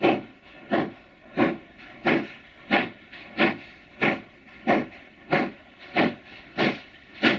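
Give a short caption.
China Railways JS class 2-8-2 steam locomotive working hard at low speed under a heavy coal-train load.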